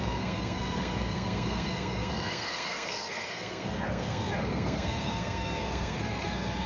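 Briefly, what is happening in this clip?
Handheld power tool running steadily against the stem of a ship's main-engine exhaust valve during cleaning, its motor whine wavering and dipping briefly in pitch a few times as it is pressed into the work. A steady low machinery hum lies underneath.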